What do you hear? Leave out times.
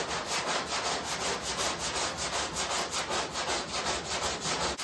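80-grit sandpaper on a hand sanding block rasping back and forth over cured body filler on a steel quarter panel in quick, even strokes.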